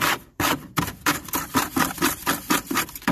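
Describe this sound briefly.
A small batch of wet white-cement mortar being stirred and ground round a small container.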